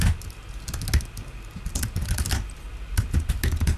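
Typing on a computer keyboard: irregular, separate key clicks.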